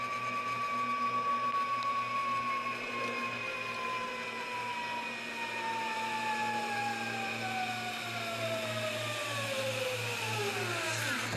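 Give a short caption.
Zip line trolley pulleys running along the steel cable.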